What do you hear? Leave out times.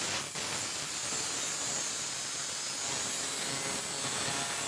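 Handheld angle grinder with a cutting disc running and cutting through a steel rolling-shutter profile strip, a loud, steady screech.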